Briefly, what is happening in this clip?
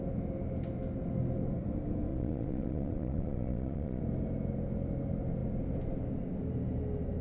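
Inside a LiAZ-5292.65 city bus under way: steady engine drone with road rumble.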